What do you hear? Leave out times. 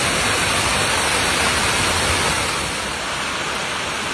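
Waterfall: a steady rush of falling water.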